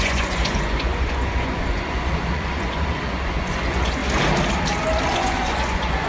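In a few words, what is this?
pouring water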